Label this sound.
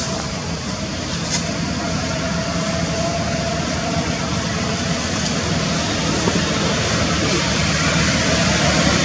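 vehicle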